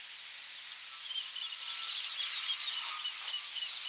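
Outdoor ambience: a steady high hiss with faint short high chirps scattered through it, growing a little louder about halfway through.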